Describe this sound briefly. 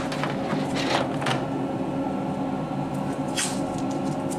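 Knocks, clicks and scraping as a sheet of wood is handled and laid onto a laser cutter's honeycomb bed, over a steady machine hum.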